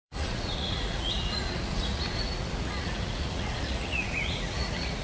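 Outdoor ambience: a steady background hiss with small birds chirping now and then, short high chirps that glide up and down. It cuts in abruptly a moment in, after near silence.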